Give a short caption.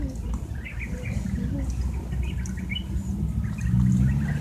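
Birds chirping off and on over a low background rumble.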